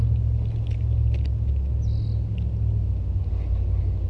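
Steady low rumble of wind on the microphone, with scattered light clicks, a short high chirp about two seconds in, and a quick falling whistle near the end.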